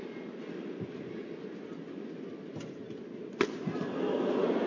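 Badminton rally: racket strokes on the shuttlecock, two faint ones and then one sharp, loud hit about three and a half seconds in, over a steady arena crowd murmur that swells after the loud hit.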